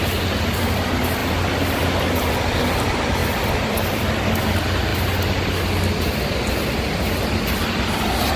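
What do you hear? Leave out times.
Outdoor ambience.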